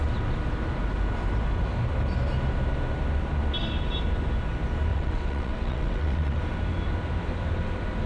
recorded with Hookie Audio Bluetooth binaural microphones, You hear construction work, street noise etc and sometimes the characteristic short horn blows from taxi drivers for getting attention of customers.